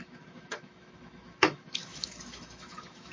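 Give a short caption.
Water being poured into an aluminium cooking pot of chicken curry.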